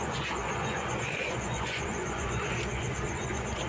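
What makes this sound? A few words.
car engine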